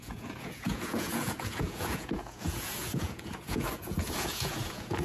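A cardboard subscription box being opened and its contents handled: a run of irregular knocks and taps with rustling of the packaging.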